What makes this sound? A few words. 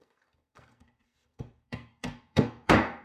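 tools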